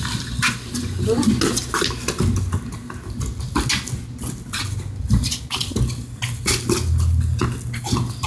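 A soccer ball being kicked and dribbled on concrete, with shoes scuffing the ground: a run of short, sharp knocks and scrapes at uneven intervals.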